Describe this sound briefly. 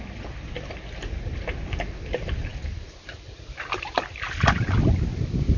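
Dog wading in a shallow stream: scattered small splashes and drips.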